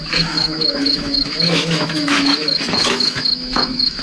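Crickets chirping in a steady fast pulse, several chirps a second, with a few light clinks of kitchen utensils.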